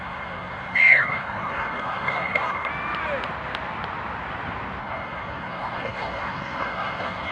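Children's voices shouting and calling across a youth football pitch during play, with one loud, high-pitched shout about half a second in.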